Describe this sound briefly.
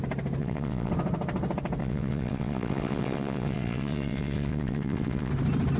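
Helicopter heard from inside its cabin: a steady engine-and-rotor drone with a fast beating of the rotor blades, as it comes down close to the ground to land.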